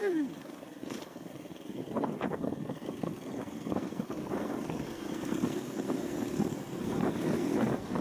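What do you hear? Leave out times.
KTM 350 EXC-F single-cylinder four-stroke dirt bike engine running under way, its revs and loudness rising and falling as the throttle is opened and eased.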